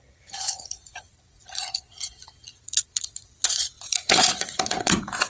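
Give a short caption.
Thin plastic bags crinkling and tearing as soft plastic clay is peeled out of them by hand, with scattered clicks and taps of handling.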